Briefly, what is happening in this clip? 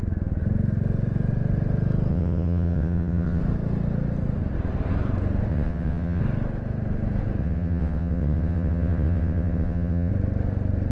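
Royal Enfield Classic 350's single-cylinder engine at low revs with distinct, evenly spaced firing pulses.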